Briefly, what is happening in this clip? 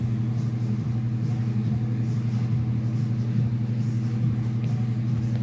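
A steady low mechanical hum, with faint rustles and light ticks of hands wrapping an elastic strap around folded sock fabric.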